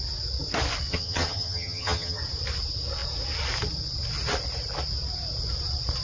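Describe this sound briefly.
Steady, shrill chorus of crickets or similar insects, a continuous high-pitched drone.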